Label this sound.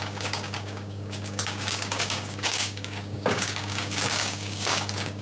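plastic bag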